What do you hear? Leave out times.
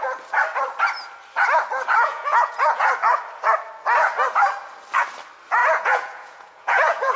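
Karelo-Finnish laikas barking fast and without a break, several dogs overlapping. It is the steady treeing bark of hunting dogs holding a marten up a tree.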